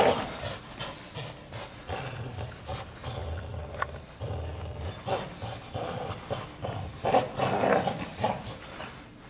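A Belgian Malinois growling while it grips and tugs a bite pillow, with louder bursts just after the start and again near the end.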